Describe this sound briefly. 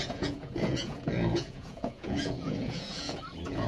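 Pigs eating feed at a trough, chewing and munching in a run of quick, irregular crunches.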